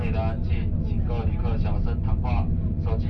Beinan Township, Taitung County - Taroko Express
Train message broadcasting, Interior of the train, from Taitung Station to Shanli Station, Binaural recordings, Zoom H4n+ Soundman OKM II
Beinan Township, 東46鄉道, 18 January 2014, 11:12